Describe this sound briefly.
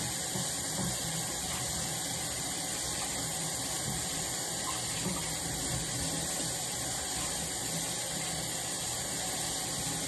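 Kitchen tap running steadily while a raw New York strip steak is rinsed under it, with a few light knocks.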